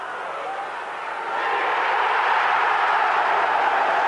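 Football stadium crowd cheering a goal, swelling louder about one and a half seconds in.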